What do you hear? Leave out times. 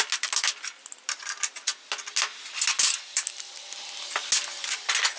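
Metallic clicks, taps and rattles from an antique Millers Falls two-speed hand drill being handled, its gears turned and its parts oiled.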